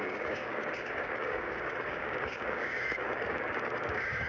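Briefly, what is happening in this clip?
Hiss and crackle of AM radio static from the speaker of a Sangean weather alert radio tuned to 1120 kHz, with no programme coming through.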